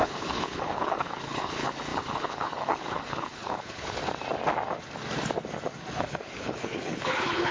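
Road and traffic noise heard from a vehicle driving along a street: a loud, uneven rumble and hiss with scattered knocks. About seven seconds in, people's voices come in.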